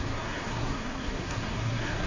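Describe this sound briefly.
Electric winch on a 4x4's front bumper reeling in its rope under load: a steady motor drone that grows gradually louder.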